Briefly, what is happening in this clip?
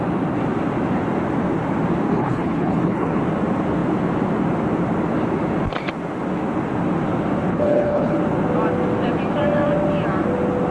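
Steady cabin noise of an airliner in flight: engine and airflow noise filling the cabin.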